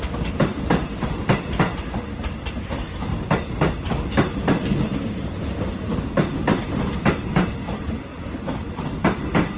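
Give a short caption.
Seoul Subway Line 1 electric train running, heard from on board: a steady low rumble with wheels clacking irregularly over rail joints.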